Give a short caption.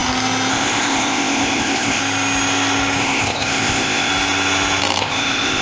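Electric hand mixer running, its beaters whisking sugar and oil in a plastic bowl.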